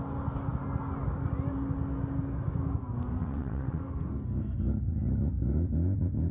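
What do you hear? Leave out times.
Mazda rotary engine held at high revs during a tyre-smoking burnout, the pitch bouncing up and down.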